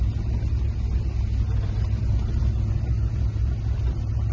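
Steady low rumble of a car's engine and tyres heard from inside the cabin while driving along a dirt road.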